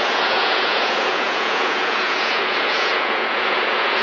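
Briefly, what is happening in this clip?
Steady rush of airflow past a glider's cockpit canopy during an aerotow climb behind a tow plane: an even, unbroken noise with no clear engine note.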